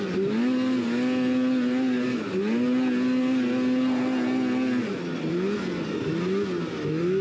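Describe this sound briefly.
Old Polaris RMK snowmobile's two-stroke twin engine under way.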